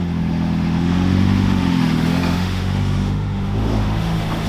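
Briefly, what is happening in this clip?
First-generation BMW Mini's engine running as the car drives slowly across gravel, its pitch rising and falling with the throttle.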